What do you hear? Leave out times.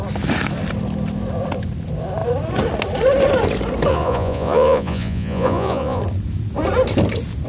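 RC rock crawler's electric motor and gearbox whining in repeated throttle bursts, the pitch rising and falling as it crawls over wet rocks.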